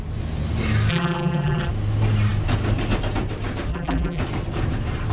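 Fishing boat's engine and deck machinery running with a steady low drone, with a fast run of rattling clicks about halfway through.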